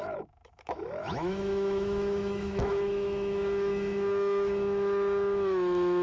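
Electric motor and propeller of the Cloud Surfer RC plane (stock brushless motor, APC 8x4 prop) giving a short blip, then spinning up about half a second in to a steady high whine as it is launched and flown under power. The pitch dips slightly near the end.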